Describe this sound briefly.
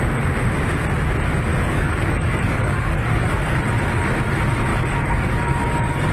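Steady, loud wind buffeting the microphone on the open deck of a fast-moving tour speedboat, over the low rumble of the boat running at speed through the water.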